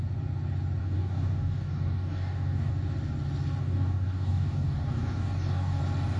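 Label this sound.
coal train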